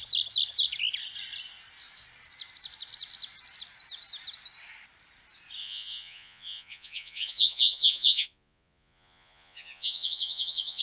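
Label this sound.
songbird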